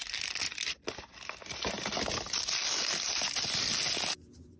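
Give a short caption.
Plastic wrapping and seal strip of an L.O.L. Surprise toy ball being peeled and torn open: two long stretches of loud crackly tearing.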